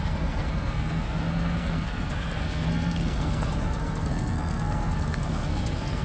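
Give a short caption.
1980 VAZ 2101's inline-four petrol engine idling steadily, heard from the rear of the car by its single exhaust pipe.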